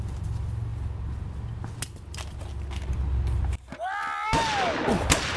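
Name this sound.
bangs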